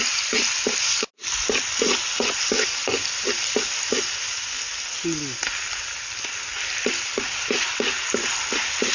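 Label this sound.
frying pan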